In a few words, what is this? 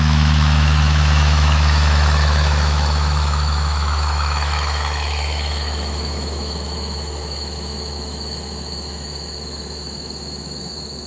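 airplane engine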